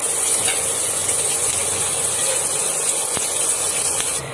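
Oil sizzling steadily in a pan as a tempering of mustard seeds, urad dal, chopped ginger, green chilli and curry leaves fries, with a few faint ticks. The sizzle cuts off suddenly near the end.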